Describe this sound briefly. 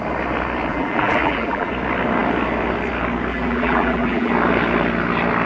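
Helicopter flying overhead.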